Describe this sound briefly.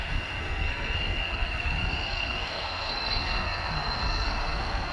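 Hawker Hunter T7's Rolls-Royce Avon turbojet running at taxi power as the jet rolls past: a steady high whine over a broad rush of jet noise.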